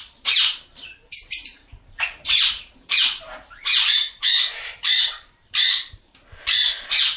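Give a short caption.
Budgerigars calling.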